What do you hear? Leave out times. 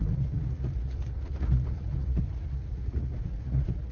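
Car cabin noise while driving.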